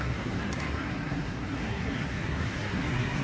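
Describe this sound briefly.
Steady road traffic: the continuous rumble of cars, vans and three-wheelers driving past on a busy street.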